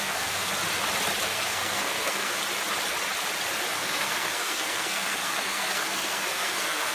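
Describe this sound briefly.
Water from a small waterfall running steadily down a rocky creek bed, a constant rushing.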